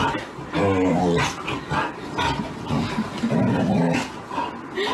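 Husky growling and yowling in rough play: a string of short vocal bursts, with a pitched, wavering call about a second in.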